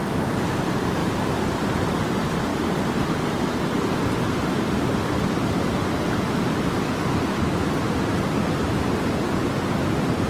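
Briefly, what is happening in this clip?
Fast, deep river rushing over granite rapids: a steady rush of water.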